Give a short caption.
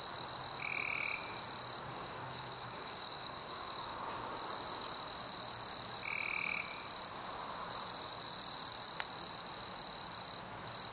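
Insects trilling in a steady, high-pitched chorus, broken only by brief gaps.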